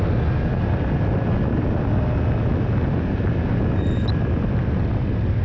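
Motorcycle riding at steady speed, with wind rushing over the bike-mounted microphone and a low engine hum beneath. A brief high-pitched chirp about three and a half seconds in.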